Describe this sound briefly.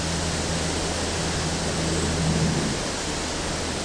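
A low, steady humming drone that slowly steps down in pitch.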